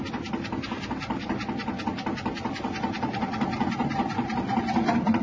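Electric potato-chip slicer, its 180-watt motor running steadily while a potato is pressed into the spinning blade, with a rapid, even clatter of slicing over the motor's hum.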